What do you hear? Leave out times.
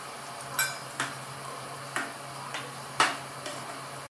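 Steel spoon and ladle knocking against the rim and sides of a steel pan while a thick curry is stirred: a handful of sharp metallic clinks spaced unevenly, over a steady low hum.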